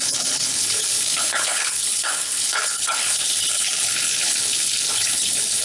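Hot oil sizzling steadily in a kadai as fried shrimp are lifted out with a metal spoon. Several light clinks of the spoon against the metal come about one and a half to three seconds in.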